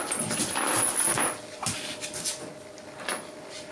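A Shiba inu and a bull mastiff play-fighting over a chew ball: scuffling and clattering of bodies and toy in a series of short bursts, the loudest about a second in.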